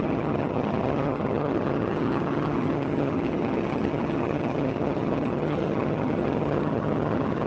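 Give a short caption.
A 12 hp Bolens lawn tractor engine runs steadily under load while the tractor pushes through dense brush.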